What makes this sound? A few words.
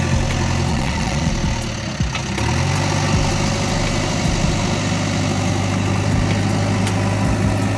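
engine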